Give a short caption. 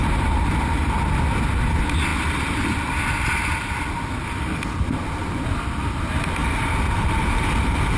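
Airflow buffeting the microphone of an action camera on a paraglider in flight.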